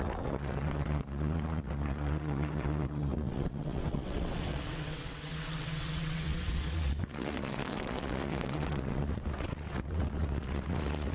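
Multirotor quadcopter's electric motors and propellers buzzing in flight, heard from the camera mounted on it. The pitch shifts a few times as the throttle changes, and a thin high whine comes and goes.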